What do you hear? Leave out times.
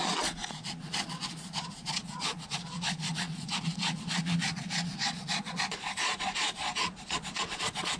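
Hand chisel paring thin shavings from a wooden trim strip, in quick repeated scraping strokes with a few short pauses.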